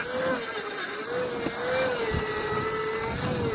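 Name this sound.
angle grinder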